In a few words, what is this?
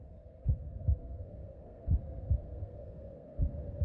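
heartbeat effect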